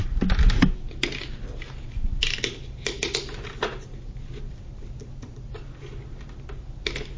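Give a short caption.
Plastic clicking and rattling of a hard-hat-mounted HoloLens 2 headset being put on and its rear headband suspension adjusted by hand.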